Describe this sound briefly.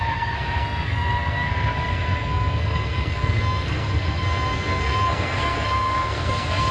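Jet airliner's engines spooling up.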